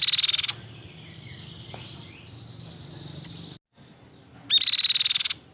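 Crescent-chested babbler (tepus pipi-perak) calling: two loud, rapid, buzzing trills, one at the start and one about five seconds in, each under a second long, with softer thin high notes between them.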